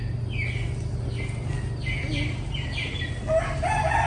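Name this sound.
rooster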